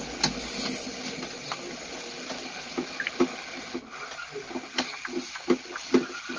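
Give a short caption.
Spatula stirring and scraping thick, spice-coated gooseberry pickle around a nonstick frying pan, over a faint frying hiss.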